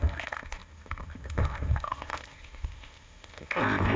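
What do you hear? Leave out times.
Water churning and gurgling over a ski-mounted action camera that is largely under water, broken by several muffled lulls.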